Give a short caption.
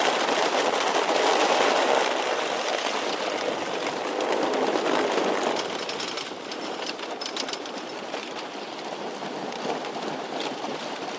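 Roller coaster train rolling and rattling along its steel track.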